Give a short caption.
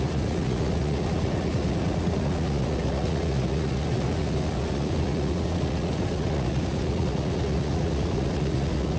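Boeing B-17G Flying Fortress's Wright R-1820 Cyclone nine-cylinder radial engines running at low taxi power as the bomber moves across the ramp: a steady, loud drone with a fast chattering beat.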